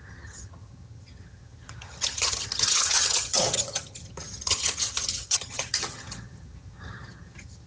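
A foil Pokémon TCG booster pack wrapper being torn open and crinkled by hand, a run of crackling from about two seconds in until about six seconds in.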